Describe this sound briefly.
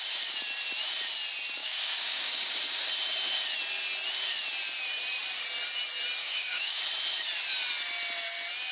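Angle grinder with a thin cutting disc slicing through an aluminium sheet: a continuous high-pitched whine mixed with the hiss of the cut. The pitch dips and recovers again and again as the disc bites into the metal and eases off.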